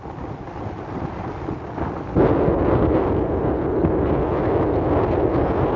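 Wind buffeting the microphone, a strong gust hitting about two and a half seconds in and staying loud.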